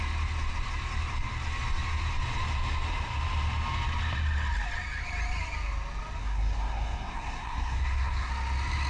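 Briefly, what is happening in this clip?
Race car engine under hard driving, over a heavy low rumble.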